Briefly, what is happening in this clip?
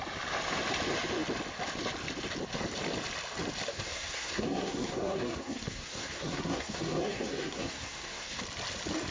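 Small radio-controlled boat's motor whining as it runs across the water, throwing spray. Wind buffets the microphone throughout.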